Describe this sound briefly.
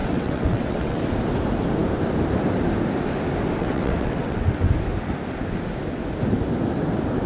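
Surf washing steadily: a continuous hiss of breaking waves, with wind buffeting the microphone.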